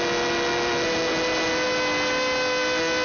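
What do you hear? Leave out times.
Vortex racing quadcopter's motors and propellers whining in flight, heard close up from on board. The whine is a steady chord of several tones, and its pitch dips briefly and recovers a few times as the throttle changes.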